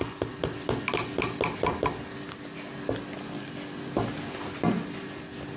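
Light taps and knocks of a plastic jar against a plastic measuring cup as gram flour is shaken out into it. A quick run of about four taps a second comes first, then three more spaced knocks.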